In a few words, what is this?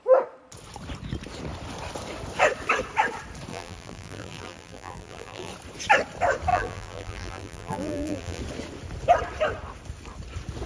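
dog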